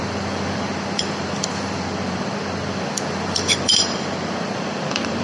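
Kitchen knife slicing a cucumber on a plate: scattered sharp clicks of the blade striking the plate, the loudest cluster a little past the middle, over a faint steady hum.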